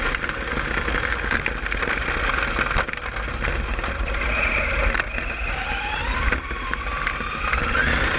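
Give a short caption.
Traxxas Stampede RC monster truck driven hard over gravel, heard from a camera mounted on its front. The motor's whine rises in pitch several times as it speeds up, over a steady rumble of tyres on gravel, with many knocks from bumps.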